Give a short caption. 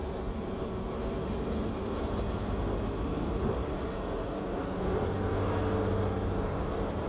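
2021 Gillig Low Floor 40 ft transit bus under way: its Cummins L9 six-cylinder diesel and Voith automatic transmission running with a low rumble.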